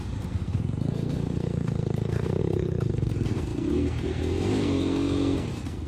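A motorcycle engine running steadily, its pitch wavering up and down briefly about two-thirds of the way through.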